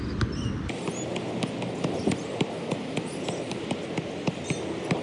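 Soccer ball being juggled: a run of soft thuds as it is kept up off the foot and knee, roughly two touches a second, over steady outdoor wind noise.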